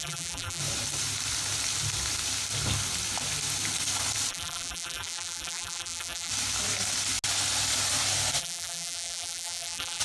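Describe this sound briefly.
Chopped onions dropped into hot coconut oil in an iron wok, sizzling steadily as they are stirred.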